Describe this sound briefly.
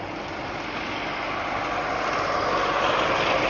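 Jet engines of a twin-engine airliner running as it moves away along the runway.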